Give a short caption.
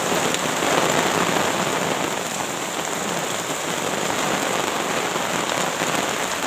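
Heavy rain falling steadily, mixed with gusting wind.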